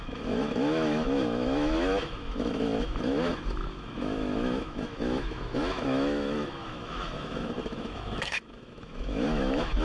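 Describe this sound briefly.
Dirt bike engine revving up and down as it is ridden hard over rough trail, its pitch rising and falling constantly.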